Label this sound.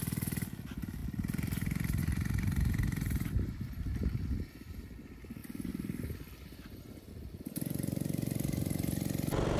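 mini bike engine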